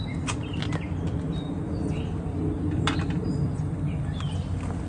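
Outdoor background: a steady low hum with faint bird chirps and a few light clicks.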